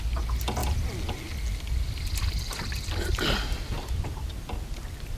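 Spinning reel being cranked as a hooked bass is reeled in: a steady high whirr for about a second and a half near the middle, with scattered small clicks over a low rumble.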